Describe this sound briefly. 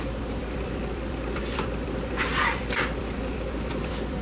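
Tarot cards being dealt from the deck and laid down one by one on a cloth-covered table: scattered light taps and clicks, some with a brief sliding swish, over a faint steady hum.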